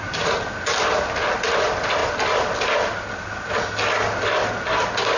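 A kitten scratching in cat litter: a run of short, irregular scraping strokes, about two to three a second.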